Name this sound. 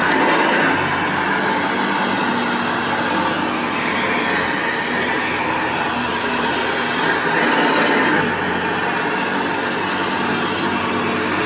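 vacuum cleaner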